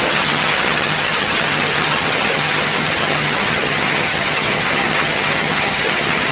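Waterfall pouring down a rock face into a plunge pool, heard close up as a steady, loud rush of falling water.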